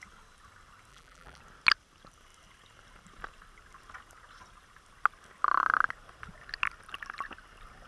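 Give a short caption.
Scuba diver's regulator breathing heard underwater: irregular gurgling bursts of exhaled bubbles with scattered clicks and knocks.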